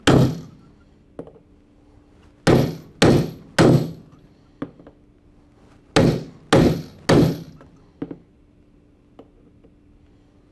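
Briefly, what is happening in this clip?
Hammer blows on a steel bridge removal tool, breaking the bridges between the plates of a Flexco BR rivet belt fastener so the splice can flex in the troughing section.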